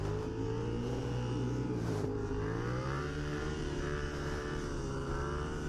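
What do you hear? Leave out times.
Yamaha FZ-07 689 cc parallel-twin engine revving as the bike is lifted into a wheelie.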